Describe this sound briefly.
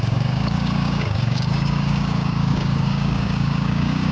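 ATV (quad bike) engine running steadily as it drives over a rough field.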